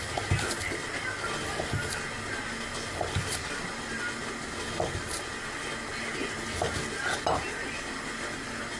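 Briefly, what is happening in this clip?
Chef's knife cutting on a wooden cutting board, each stroke ending in a knock of the blade on the wood.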